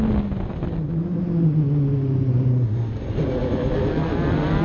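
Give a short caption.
Audi TT-R DTM race car's engine, heard onboard at racing pace, climbing in pitch under acceleration and falling away several times as the car slows for corners.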